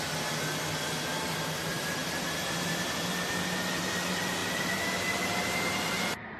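F-35A Lightning II's Pratt & Whitney F135 jet engine running close by: a loud steady rush with a low hum and a whine slowly rising in pitch. Near the end the sound drops suddenly to a quieter, duller jet rumble.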